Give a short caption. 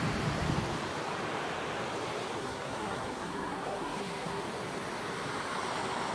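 Steady outdoor hiss of wind and sea on a phone microphone.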